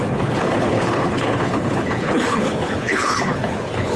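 Steady murmur and shuffling of a dense street crowd, with brief voices rising about two and three seconds in.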